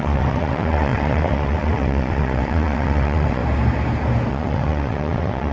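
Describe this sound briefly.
Wind buffeting the microphone: a steady, fluctuating low rumble with an even hiss above it and no clear pitch.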